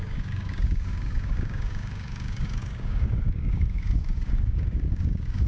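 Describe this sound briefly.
Loud, steady low rumble of wind buffeting the microphone.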